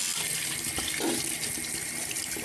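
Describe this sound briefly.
Bathroom tap running into a sink.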